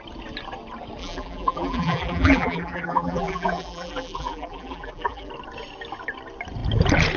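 Scuba regulator exhaust bubbles gurgling underwater, heard through the camera's housing, with two louder bursts of exhaled bubbles about one and a half seconds in and again about six and a half seconds in.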